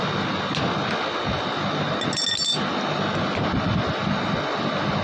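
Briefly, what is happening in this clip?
Steady running hum of a split air conditioner's outdoor condenser unit, cooling after its PCB has been bypassed.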